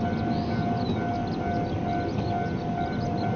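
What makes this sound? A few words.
crossing bell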